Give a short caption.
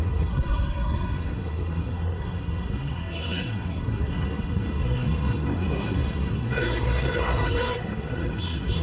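Steady road rumble of a moving vehicle in traffic.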